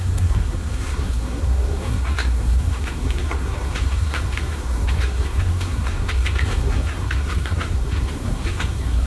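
Computer keyboard being typed on: irregular key clicks as a short sentence is entered, over a steady low hum.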